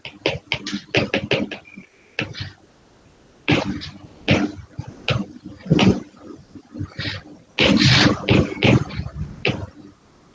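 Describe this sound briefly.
Stylus tapping and scraping on a tablet's glass screen during handwriting: a quiet, irregular run of short clicks and taps.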